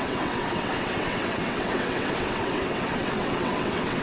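Southern Pacific freight cars rolling past close by: a steady rumble and clatter of steel wheels on the rails.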